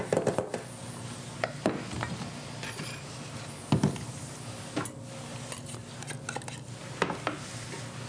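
A spoon scraping and tapping against stainless steel mixing bowls as dry flour mixture is spooned into a stand mixer bowl, with a quick run of scrapes at the start and scattered knocks and clatter of bowls and utensils after it. A sharper knock comes about halfway through and another at the very end.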